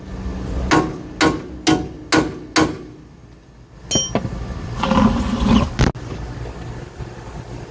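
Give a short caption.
Hammer blows on the steering knuckle of a Ford F-150's front suspension, struck to knock the upper ball joint loose.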